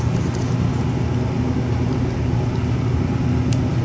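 A steady low hiss of background noise, with a few faint light ticks as a small paper sticker is picked at and peeled by hand.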